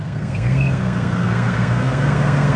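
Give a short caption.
Engine of a lifted Jeep Cherokee XJ running as the vehicle drives down a steep dirt slope.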